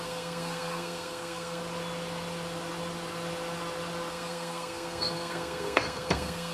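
Steady low machine hum of a workshop, a fan-like drone with a faint tone over it. A few light knocks and taps come about two-thirds of the way through, from the wooden rifle stock being handled.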